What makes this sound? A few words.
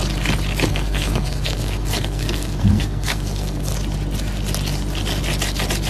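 dough handling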